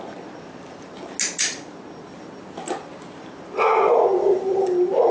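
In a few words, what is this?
dog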